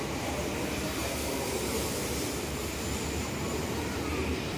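JR East E5 series Shinkansen bullet train pulling out along the platform, a steady, loud rumble of the train running past.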